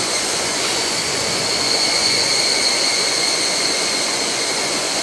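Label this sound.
insects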